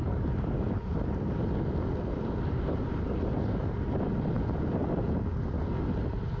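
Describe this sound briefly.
Wind rushing over the microphone of a camera on a moving bicycle, with the tyres rolling on asphalt.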